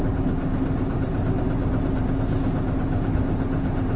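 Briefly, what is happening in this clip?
Hino Blue Ribbon City Hybrid bus running steadily, heard from inside the passenger cabin as a constant low hum with a steady drone.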